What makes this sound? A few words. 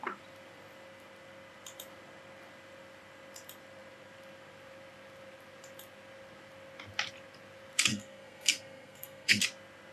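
computer mouse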